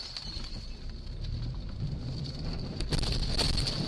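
Loud vehicle noise picked up by a dashcam inside a moving car: a steady rumble with a high hiss over it, and a few sharp knocks about three seconds in.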